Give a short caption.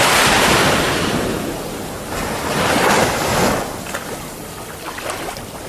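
Surf washing onto a shore, swelling and fading in several surges, with wind on the microphone.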